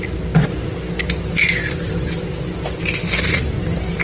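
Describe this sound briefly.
Metal garlic press crushing garlic cloves: scattered short clicks and metallic taps as the handles are squeezed, over a low steady hum.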